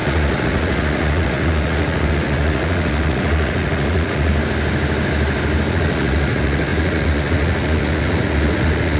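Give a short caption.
Diesel passenger train standing at a platform, its engine idling with a steady low hum.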